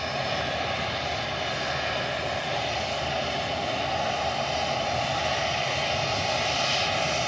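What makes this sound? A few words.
jet engine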